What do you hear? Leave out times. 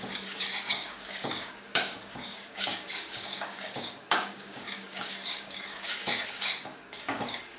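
A metal spoon stirring dry ground walnuts and spices in a stainless steel saucepan.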